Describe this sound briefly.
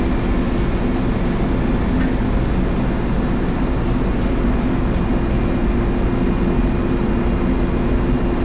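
Loud, steady drone of running machinery in a ship's machinery space, with a few steady low hums under an even roar.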